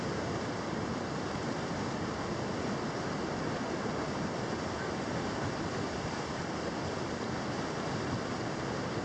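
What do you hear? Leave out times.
River whitewater rapids rushing loudly and steadily: one unbroken wash of churning water.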